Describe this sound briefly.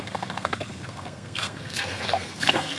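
A baitcasting reel being cranked steadily.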